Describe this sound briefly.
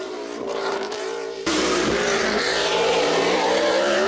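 Wolf Thunder GB08 sports-prototype race car driven hard uphill. Its engine revs high through the gears, the pitch climbing and dropping back at each shift.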